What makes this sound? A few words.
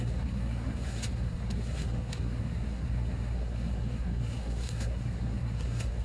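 battery cap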